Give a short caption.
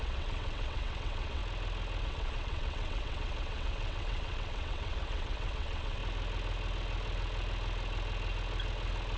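John Deere tractor's diesel engine idling steadily, with a few sharp clicks on top.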